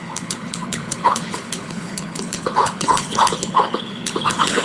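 A dog's paw and claws tapping repeatedly on a tablet's glass screen, a quick run of sharp clicks, with a few short high-pitched sounds in the second half.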